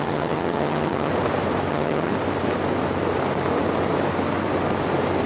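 Twin Caterpillar C-32 ACERT diesels droning steadily with the boat running at speed, under a loud rush of wind and water along the hull. A thin, steady high-pitched whine sits over it.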